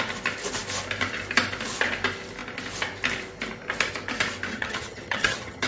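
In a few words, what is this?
sieve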